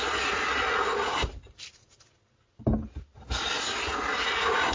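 Metal bench plane taking two long, even strokes along a solid ash table leg, shaving its inside taper down toward the layout line, with a short knock between the strokes.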